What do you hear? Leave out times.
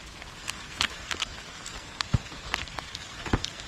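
Rain falling as a steady, even hiss, with irregular sharp taps scattered throughout.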